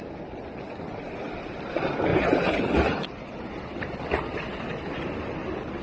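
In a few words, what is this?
ocean waves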